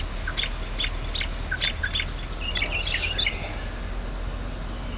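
A songbird calling: a quick run of short, high chirps, then a brief jumbled warble about two and a half seconds in, over a steady low hum.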